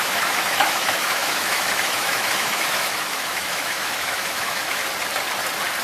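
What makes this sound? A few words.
rain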